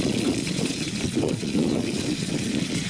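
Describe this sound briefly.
Steak frying in oil in a non-stick pan over a small wood fire.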